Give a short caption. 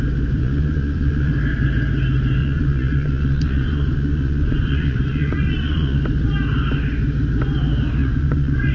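A 2003 Ford Taurus race car's V6 engine running steadily without revving, heard from inside the car's cabin.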